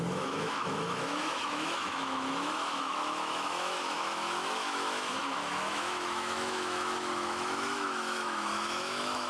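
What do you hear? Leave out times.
A muscle car's V8 doing a street burnout.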